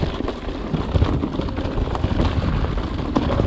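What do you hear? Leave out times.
Mountain bike rolling down a dirt trail. Tyres run on dirt and gravel with many small rattles and knocks from the bike, and wind rushes over the microphone.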